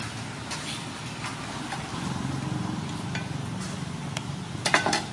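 Water at a rolling boil in a large aluminium pot, a steady low bubbling rumble with scattered light clicks. A brief clatter about four and a half seconds in.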